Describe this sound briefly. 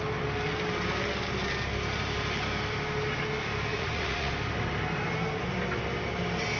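Machinery running steadily.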